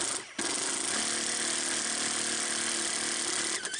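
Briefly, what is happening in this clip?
Hitachi cordless driver backing screws out of an RV door lock's mounting plate: two short runs.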